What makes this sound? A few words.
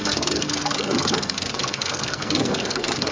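boat on water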